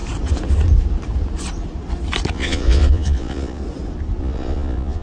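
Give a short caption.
Pokémon trading cards being thumbed through by hand: faint sliding with a few soft flicks as each card is pushed behind the next, over a low wind rumble on the microphone.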